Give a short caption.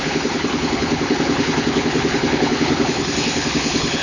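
Sawmill machinery: an engine runs steadily throughout.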